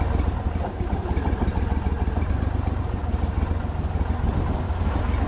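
Small fishing boat's motor running steadily at low speed, pushing the boat across the water.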